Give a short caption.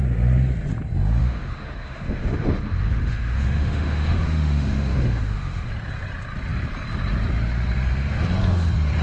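Small 4x4's engine revving up and dropping back again and again as it crawls over steep dirt mounds and ruts under load.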